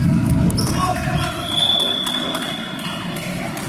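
Futsal game sounds in a reverberant sports hall: players' voices and the thuds of the ball being struck, busiest in the first second and a half, with a thin steady high tone lasting about a second midway.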